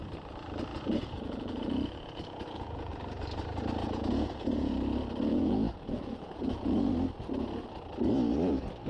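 Beta enduro motorcycle engine revving in repeated throttle bursts, about one a second, as it picks its way over a rocky trail, with the pitch rising and falling near the end. Rocks clatter under the tyres.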